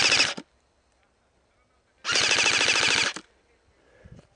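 Airsoft rifle firing on full auto in two bursts: one cutting off about half a second in, then a second burst of about a second some two seconds later.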